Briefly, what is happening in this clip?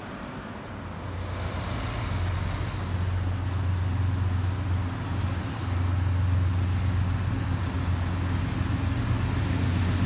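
Diesel freight locomotive approaching and running through, its engine a deep steady drone that grows louder.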